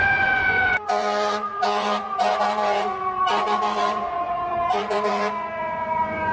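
Fire truck siren winding slowly down in pitch after a brief rise. About half a second in, a steady lower hum and short, repeated hissy bursts join it.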